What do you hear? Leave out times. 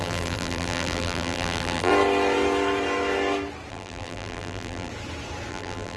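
Freight train rolling past, its EMD diesel locomotives and cars making a steady rumble.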